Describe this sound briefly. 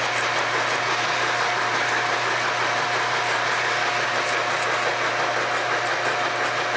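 Toothbrush bristles scrubbing a circuit board wet with isopropyl alcohol, a steady fast scratching, cleaning moisture corrosion from around the relays.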